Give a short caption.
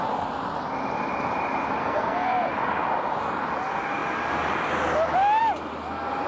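Sirens of passing police cars and an ambulance.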